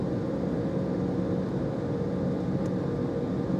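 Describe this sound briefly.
Embraer 190's twin GE CF34-10E turbofan engines at ground idle, heard inside the passenger cabin as a steady hum with a few constant tones while the jet stands holding for take-off.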